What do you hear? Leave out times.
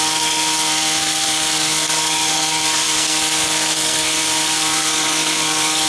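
Stihl gas long-reach hedge trimmer engine running steadily at high revs.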